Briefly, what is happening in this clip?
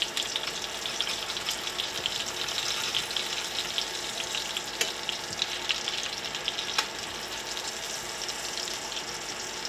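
Scallops sizzling steadily in hot fat in a stainless steel skillet, with the occasional scrape and clink of a metal spoon against the pan as the fat is basted over them.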